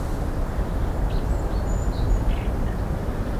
Soundfieldrecording aus dem Garten des soziokulturellen Zentrums "Villa Musenkuss" in Schkeuditz. Aufgenommen während eines Workshops zur Klangölologie am Nachmittag des 22.2.2018 mit Annabell, Marlen und Talitha. Zoom H4N + Røde NT5.
22 February 2018, 17:07